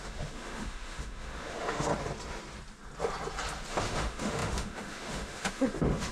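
A caver crawling on hands and knees through a tight, muddy cave passage: irregular scraping and shuffling of suit, gloves and knees on mud and rock, with a few louder knocks near the end.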